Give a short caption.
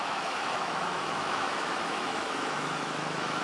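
Boeing 737-800's CFM56-7B jet engines running at low power as the airliner rolls past, a steady rushing hum with a low drone underneath.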